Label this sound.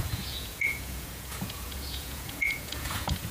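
smartphone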